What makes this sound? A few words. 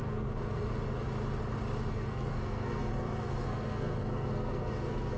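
truck engine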